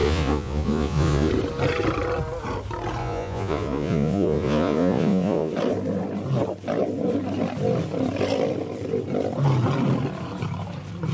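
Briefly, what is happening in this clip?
Lions snarling and roaring in a fight, one growl after another: a black-maned pride male charging at younger lions to drive them off.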